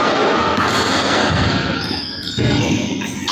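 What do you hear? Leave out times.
Basketball bouncing on a hardwood gym floor and striking the rim and backboard: a string of irregular, sharp thuds, each ringing on in the echoing gym.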